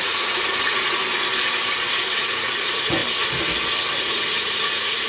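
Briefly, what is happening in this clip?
Pieces of pork belly frying in hot oil in a pot for torresmo, a steady hissing sizzle.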